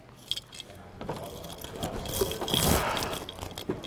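A metal screen door rattling open and someone stepping out onto a wooden porch, with sharp clicks, knocks and a jangling rattle.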